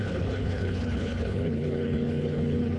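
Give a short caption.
Race motorcycle engine heard from onboard, revving hard through the gears. Its pitch climbs, steps at shifts, drops several times as the bike slows and downshifts for corners.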